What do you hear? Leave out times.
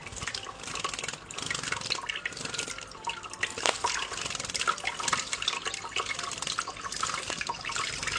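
A thin stream of tap water running into cupped wet hands while a European goldfinch bathes in them, splashing and flicking water with its wings: a continuous patter of drips and small splashes.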